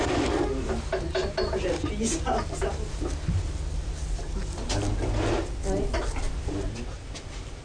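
Hands working wet clay in a mould: scattered soft taps, knocks and rubs, over a steady low hum, with faint voices in the background.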